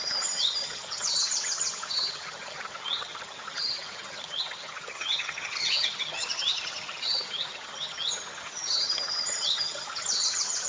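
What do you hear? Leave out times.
Birdsong: small birds chirping and giving short rapid trills, high-pitched, over a faint steady hiss.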